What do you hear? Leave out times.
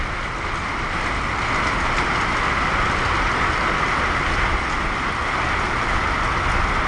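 Steady rain falling in a storm, a continuous hiss.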